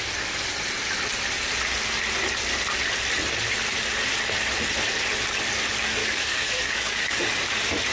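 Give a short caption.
Hushpuppy-battered chicken wings deep-frying in hot oil in an electric countertop deep fryer.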